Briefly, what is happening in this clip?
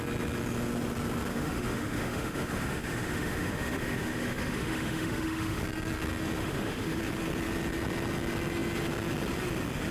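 Yamaha R6's inline-four engine holding a steady high rev at highway cruising speed. The pitch dips and rises slightly, over a heavy rush of wind on the microphone.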